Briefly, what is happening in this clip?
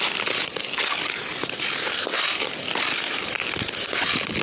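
Hockey skate blades scraping and gliding across outdoor rink ice in continuous strides: a steady hiss made of many short scrapes, without pause.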